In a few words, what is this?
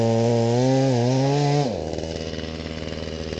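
chainsaw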